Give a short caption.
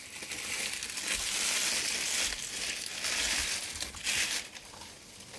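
Dry leaves crunching and rustling in irregular bursts as they are worked over the shelter roof, heard from inside the shelter.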